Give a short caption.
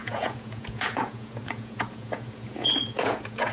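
Children's scissors snipping and a clear plastic toy box clicking and crackling as it is handled and cut open.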